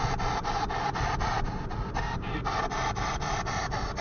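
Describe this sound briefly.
P-SB7 spirit box sweeping through the FM/AM radio bands.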